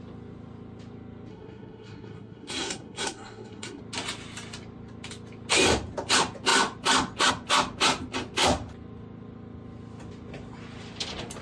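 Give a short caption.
Hand tool working wood.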